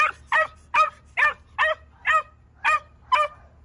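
Puppy barking in excited prey drive at a prey toy it is held back from: about eight short, high-pitched barks at roughly two a second.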